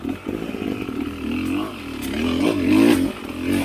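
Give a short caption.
Beta Xtrainer two-stroke dirt bike engine worked in short bursts of throttle, the pitch rising and falling with each blip, with sharp knocks from the bike over rough ground.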